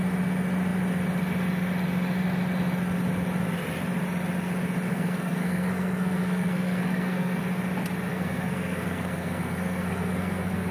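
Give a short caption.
Tractor engine running under load while pulling a rear-mounted grader blade through dry pond-bed dirt.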